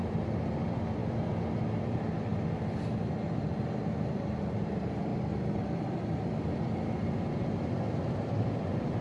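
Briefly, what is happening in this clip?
Heavy truck's diesel engine running steadily, heard from inside the cab as the loaded truck descends a steep mountain grade.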